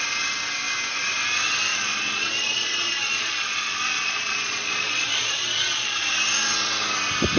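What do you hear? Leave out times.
Small indoor RC toy helicopter's electric motors and rotors whirring in flight, a steady high whine whose pitch wavers as it is steered.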